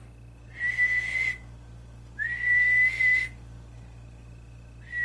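Three whistled notes, each held steady near one pitch for about a second, with the breathy hiss of the whistle; the second note slides up briefly at its start. The whistling is test audio into the CB microphone, modulating the linear amplifier on a dummy load so that the wattmeter swings.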